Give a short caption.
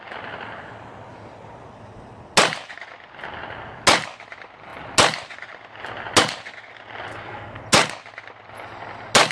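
CZ Scorpion EVO 3 S1 carbine firing 9mm Fiocchi 115-grain FMJ rounds as slow single shots.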